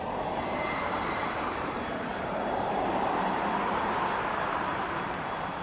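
ED9M commuter electric multiple unit rolling into the station: a rushing noise of wheels and motors swells, peaks a little past the middle and eases off as the train slows.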